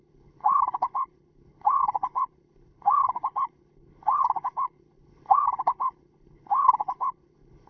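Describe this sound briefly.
Zebra dove (perkutut) singing: a quick run of short coo notes.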